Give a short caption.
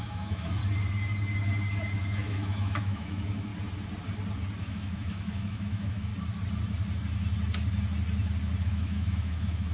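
Vehicle engine idling, heard from inside the cab: a steady low hum.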